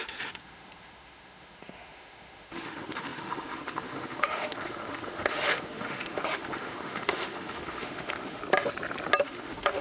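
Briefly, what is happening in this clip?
A metal spoon scraping chopped onion and carrot off a wooden board into a metal cauldron, in a quick run of scrapes and knocks.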